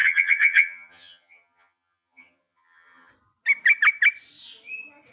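Yellow-vented bulbul calling: a quick, loud burst of about six bubbling notes at the very start, and a second burst of about five notes about four seconds in. It is the bulbul's call to rivals, used to provoke other bulbuls into calling.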